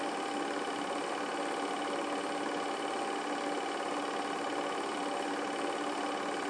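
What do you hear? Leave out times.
Film projector running: a steady mechanical whirr with an even hum, unchanging throughout.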